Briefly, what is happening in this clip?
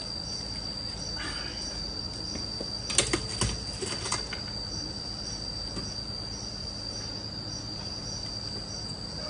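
Insects trill steadily and faintly in a high pitch.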